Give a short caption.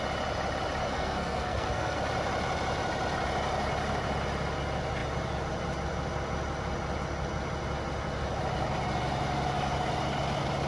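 Fire truck's diesel engine idling steadily at close range.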